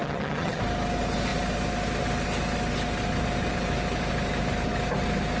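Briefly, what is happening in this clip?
Forklift engine idling steadily.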